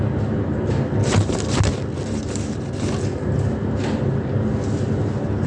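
Backing liner being peeled off adhesive tape on a shelf edge, with two short sharp crackles close together about one and a half seconds in.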